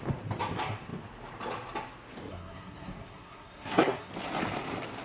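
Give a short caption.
Hands rummaging through a cardboard box: rustling of crumpled packing paper and scraping against the cardboard.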